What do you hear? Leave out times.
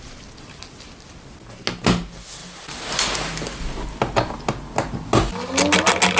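Hard plastic and metal laptop parts being handled and taken apart by hand: scattered clicks and knocks, with a few short runs of quick rattling clicks.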